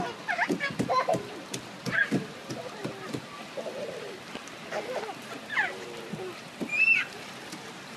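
Toddler's wordless babbling and high squeals, with light slaps and splashes as his hands hit the rainwater on a plastic slide.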